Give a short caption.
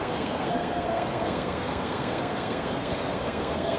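Many birds chirping and twittering, faintly, over a steady background hiss.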